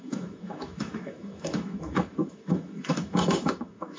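Small clicks and taps of hardware being handled as a quarter-inch jack and its washers are refitted on a drum machine's rear-panel circuit board, with a quick cluster of clicks about three and a half seconds in.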